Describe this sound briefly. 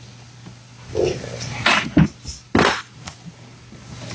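Pliers working rubber inserts out of a Yamaha Grizzly ATV's plastic body panels.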